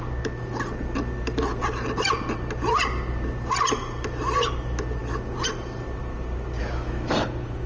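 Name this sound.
file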